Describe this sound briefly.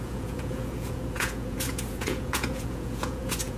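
Tarot cards being handled.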